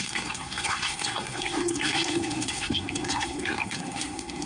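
Water dripping and splashing in an iron kadai as raw chicken pieces are squeezed and rinsed by hand, in many small irregular drips and splashes.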